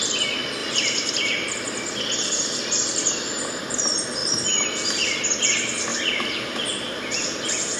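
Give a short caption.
Small songbirds chirping and singing in a busy chorus, with many short high calls and trills overlapping throughout.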